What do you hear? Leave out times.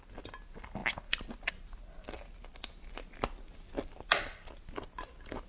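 Close-miked chewing and crunching of marinated prawns, with crackling of the shells as they are pulled apart by hand. Sharp cracks come at irregular moments, several of them in quick clusters.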